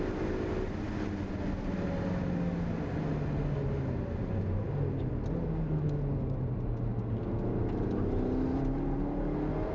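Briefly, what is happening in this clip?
Turbocharged Toyota MR-S's 1.8-litre four-cylinder engine at hard track pace, heard from inside the cabin: the revs climb and drop again and again through a run of gear changes, over steady road and wind noise.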